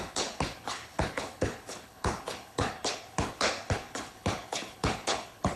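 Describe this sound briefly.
A soccer ball being juggled on the feet.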